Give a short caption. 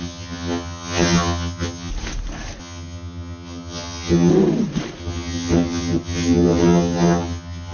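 Cardboard boxes being shifted and dragged about inside a steel dumpster: irregular knocks, scrapes and rustling against the bin's metal walls, with several stretches of low rumble.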